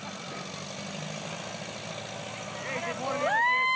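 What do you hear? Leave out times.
Vintage farm tractor engine running steadily under load as it drags a tractor-pull weight sled.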